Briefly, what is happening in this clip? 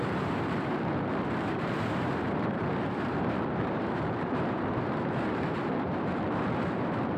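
Steady wind noise on the microphone over the road noise of a moving vehicle.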